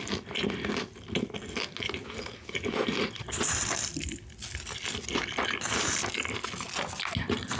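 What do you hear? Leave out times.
A person chewing and crunching food close to the microphone.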